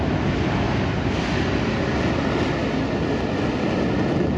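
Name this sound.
jet engine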